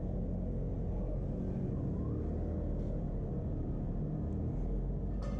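Steady low background rumble, with two short clinks of a metal spoon against a ceramic bowl near the end.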